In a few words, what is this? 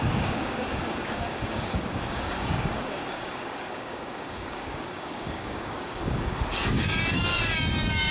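wind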